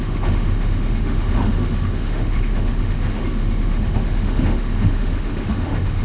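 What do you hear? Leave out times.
Outboard motor running steadily at slow trolling speed.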